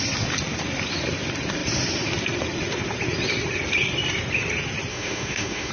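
Small stick campfire crackling with scattered faint ticks and one sharp crack near the end, over a steady high insect drone.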